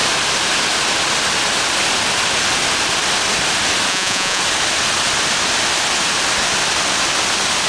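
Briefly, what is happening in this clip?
Large waterfall cascading down a steep rock face: a loud, steady rush of falling water, hissy and unbroken throughout.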